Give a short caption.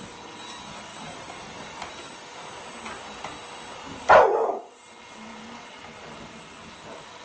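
A vacuum cleaner running steadily with a constant whine, while an American bully dog barks loudly at it.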